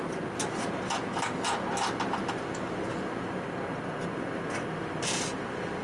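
Light clicks and taps of small hardware being handled by hand on a desk, quick and clustered in the first couple of seconds, then a few sparse ticks and a brief rustle about five seconds in.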